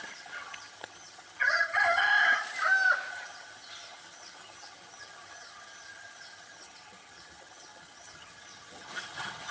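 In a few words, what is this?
rooster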